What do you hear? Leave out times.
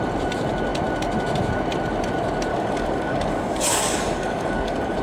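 Diesel locomotives running steadily: a Union Pacific SD70AH with Canadian Pacific GE units.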